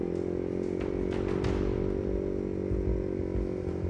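Motorcycle engine running at steady revs while riding, heard from the bike's own camera, with its pitch dropping slightly near the end as the throttle eases. A few brief knocks or clicks come about a half to one and a half seconds in.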